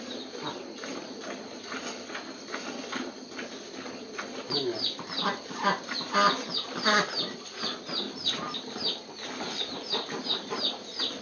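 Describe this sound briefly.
Milk squirting from a cow's teats into a plastic bucket during hand-milking: a quick, even rhythm of short squirts.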